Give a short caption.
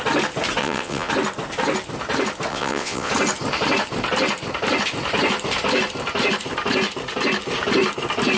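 Old stationary diesel 'black engine' with a heavy flywheel running steadily, its firing strokes beating at an even, regular rhythm.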